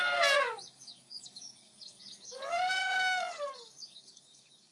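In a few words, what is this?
lamb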